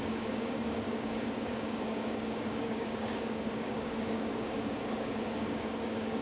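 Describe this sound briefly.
Blower door fan running steadily.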